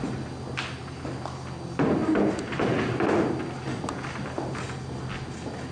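Scattered taps and knocks of stage handling, loudest in a cluster about one and a half to three seconds in, over a steady low electrical hum from the stage sound system.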